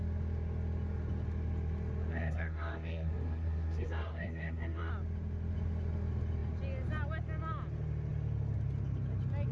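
Vehicle engine running steadily, a low drone heard from inside the closed cab as it drives across a pasture.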